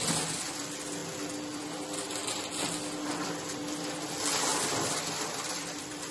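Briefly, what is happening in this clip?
Bagless upright vacuum cleaner running with a steady motor hum and rushing suction, sucking up confetti, sequins and glitter from carpet. The rush swells and eases as it is pushed back and forth, with crackling as debris rattles up into the bin.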